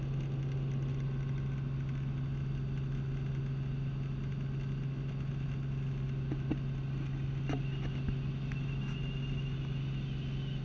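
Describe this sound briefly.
Robinson light helicopter in flight, heard from inside the cabin: a loud, steady low drone of engine and rotor.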